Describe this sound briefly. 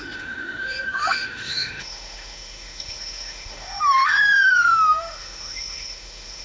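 Bird calls from several different birds, cut one after another.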